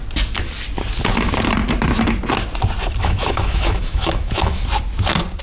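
Plastic paint cup of a gravity-feed HVLP spray gun being handled and fitted to the gun: a busy run of irregular clicks, taps and plastic rustling, with a sharper click near the end.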